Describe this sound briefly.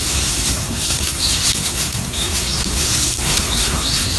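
Dry wood shavings crackling and rustling as they are handled and worked in the hands, in irregular quick clicks. Small birds chirp repeatedly in the background.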